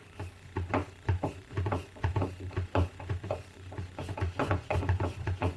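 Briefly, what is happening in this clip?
Scattered light knocks, taps and clicks of hand work on a wooden cabinet door.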